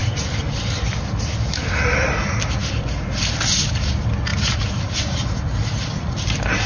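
A sheet of paper being folded and creased by hand: scattered crinkles and rubbing over a steady low hum.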